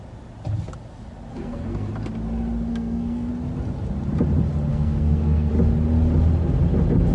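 Car engine and road noise heard inside the cabin: a short thump about half a second in, then a low hum that grows louder as the car gets moving and settles into a steady drone with a few light clicks.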